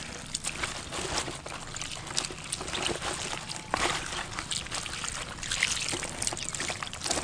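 Water poured from a clay pot trickling and splashing onto cut pieces of young jackfruit, with hands rubbing and turning the wet pieces to wash them, giving many short wet handling sounds.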